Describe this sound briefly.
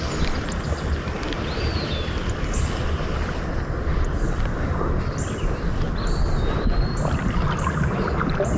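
River water sloshing and swishing around an angler's waders as he stands and moves in the current.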